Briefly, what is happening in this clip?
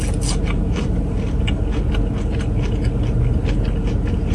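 Chewing a crispy battered fried mushroom: faint, irregular crunchy clicks over the steady low hum of a car cabin.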